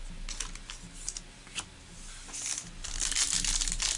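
A few faint ticks, then about three seconds in a foil Panini Revolution Basketball trading-card pack being torn open, its wrapper crinkling.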